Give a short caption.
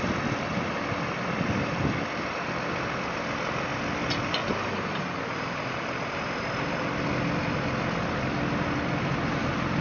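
A 1999 Ford F-Series mechanics truck's engine running with a steady hum while its National N80 crane boom is lowered.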